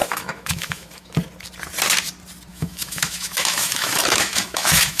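Paper instruction sheet rustling and crinkling as it is unfolded and handled, in a run of irregular rustles that grow louder in the second half.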